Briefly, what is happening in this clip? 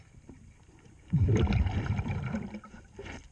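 Scuba diver's regulator breathing underwater.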